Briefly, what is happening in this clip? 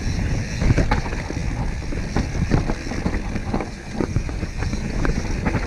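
Mountain bike descending a dirt singletrack covered in dry leaves: wind buffeting the microphone, tyres running over dirt and leaves, and the bike rattling and knocking over bumps.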